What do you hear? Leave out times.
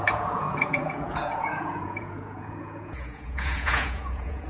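Metal hand tools clicking and clinking against a small brush cutter engine as it is taken apart.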